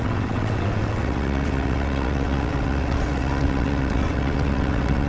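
Diamond Katana light aircraft's piston engine and propeller at takeoff power during the takeoff roll, heard from inside the cabin: a loud, steady drone.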